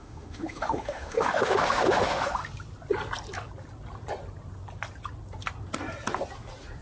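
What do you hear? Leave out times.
A small carp being landed by hand.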